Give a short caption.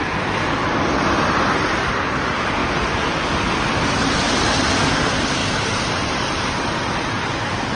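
City bus pulling away from a stop.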